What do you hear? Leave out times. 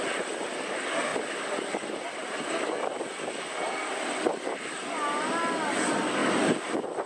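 Jet engines of a taxiing twin-engine Airbus A330 airliner running at low taxi power.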